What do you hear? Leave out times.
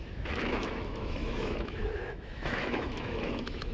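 Mountain bike ridden fast down a loose, rocky dirt trail.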